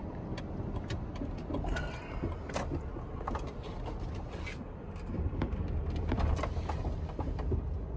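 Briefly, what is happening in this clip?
Road and engine noise inside a moving car's cabin: a steady low rumble, with scattered light clicks and rattles.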